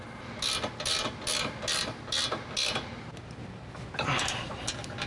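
An 18 mm ratcheting wrench clicking on its back-strokes as a bolt is run down: six short rasps about two a second, then a fainter one about four seconds in.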